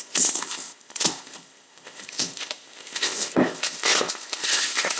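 Plastic shrink-wrap foil crinkling and tearing as it is slit open with a knife and pulled off a cardboard box, in irregular rustling bursts that grow busier in the second half.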